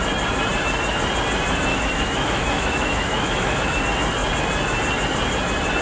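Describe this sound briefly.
VLocity diesel railcar idling at a standstill with a steady engine and fan noise.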